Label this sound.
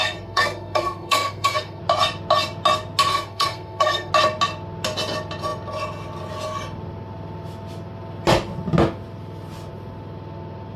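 frying pan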